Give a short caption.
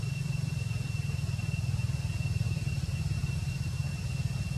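Steady low rumble of an engine running, with a thin steady high-pitched whine held over it.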